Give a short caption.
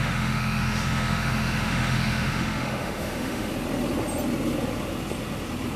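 Electric passenger train passing.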